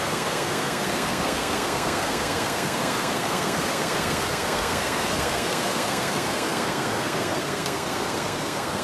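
Fast mountain creek rushing over rocks in whitewater: a steady, even rush of water.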